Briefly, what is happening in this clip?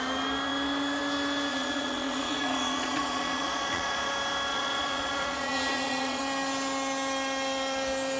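A few knocks and clicks from handling the clamped featherboards and stock.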